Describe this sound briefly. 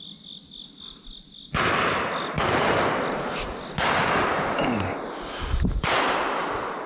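Shotgun blasts.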